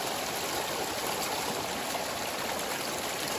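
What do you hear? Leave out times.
Running water from a small forest waterfall and a rocky mountain stream.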